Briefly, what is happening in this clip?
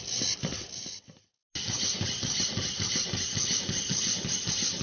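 Hobby servos of a small kneeless four-legged robot rapidly flapping its legs: a dense run of fast clicking and servo buzz, with the plastic feet tapping on the mat. A few separate knocks come first.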